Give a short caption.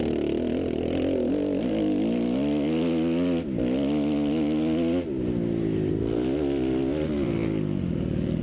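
A 450-class motocross bike's engine revving hard and dropping off again and again, its pitch climbing through each gear and falling as the throttle is rolled off.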